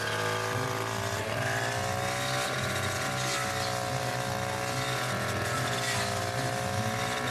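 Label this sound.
brush cutter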